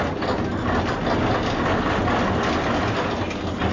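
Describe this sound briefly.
A 1912 tram running along street rails, heard from inside its wooden driver's cab: a steady rumble of wheels and running gear with scattered clicks and rattles.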